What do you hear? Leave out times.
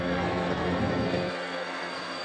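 Intermodal freight train's double-stack container cars and trailer flatcars rolling past, a steady rumble of wheels on rail.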